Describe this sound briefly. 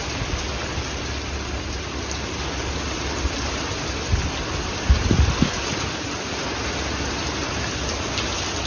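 Steady heavy rain of a winter rainstorm falling and pattering on surfaces.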